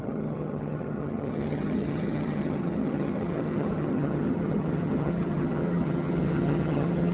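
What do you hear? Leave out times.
Passenger train hauled by a State Railway of Thailand Alsthom diesel-electric locomotive pulling into the platform and braking to a stop. The engine and rolling wheels grow steadily louder.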